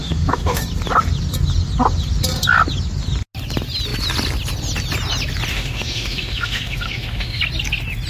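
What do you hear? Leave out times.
Mother hens clucking among a brood of chicks that cheep without pause.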